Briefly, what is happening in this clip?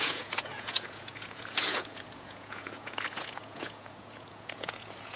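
Irregular crunching and rustling: boots and stiff winter clothing moving on snow-covered ice while fishing line is handled by hand at a tip-up hole.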